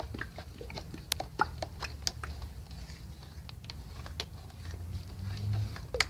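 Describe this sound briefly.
Thick white latex paint being stirred in a bucket as violet and black tint is mixed in: irregular wet clicks and smacks from the stirrer moving through the paint.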